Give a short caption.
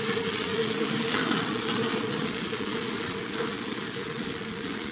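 Muddy flash flood (debris flow) rushing past in a loud, steady churning noise, with a steady hum running through it.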